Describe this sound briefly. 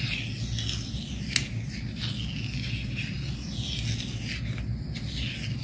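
Adhesive craft vinyl being peeled off its backing sheet in long thin strips: a continuous crackly rustle, broken by a few sharp ticks, over a steady low hum.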